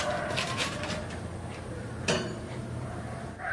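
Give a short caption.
Butter's paper wrapper crinkling as a block of butter is unwrapped on a wooden board.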